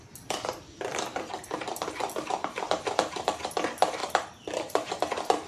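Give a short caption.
Metal spoon beating semolina batter in a stainless steel bowl.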